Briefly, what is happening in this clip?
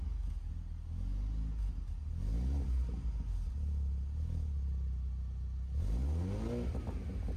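2021 Ford Bronco engine idling through a newly fitted MBRP cat-back exhaust and being revved in short blips.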